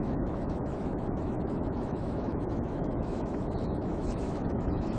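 Steady wind buffeting the camera's microphone out on the open water, a constant low rumbling rush with no change in level.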